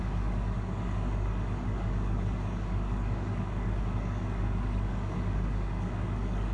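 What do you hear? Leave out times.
Steady hum and whoosh of a running fan, with a low drone underneath, unchanging throughout.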